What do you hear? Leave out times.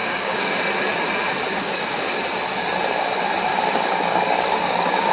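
Steady outdoor background hiss.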